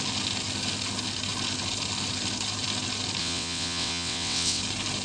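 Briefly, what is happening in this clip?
Steady fizzing hiss of bubbles from an aquarium's air line and internal filter.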